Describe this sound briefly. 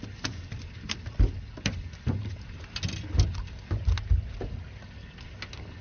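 Irregular knocks, taps and clicks from rods, gear and feet on a small fishing boat, some with a dull low thump, over a steady low rumble.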